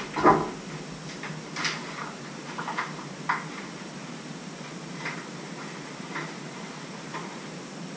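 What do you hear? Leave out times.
Kitchen handling sounds: a busy run of clinks and knocks from a metal mixing bowl and utensils on a wooden worktop.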